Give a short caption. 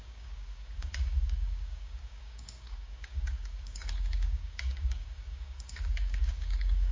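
Scattered clicks of a computer keyboard and mouse, with mouse-wheel scrolling, over a low rumble.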